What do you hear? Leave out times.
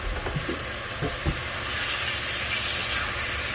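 Diced chicken breast sizzling in butter in a skillet.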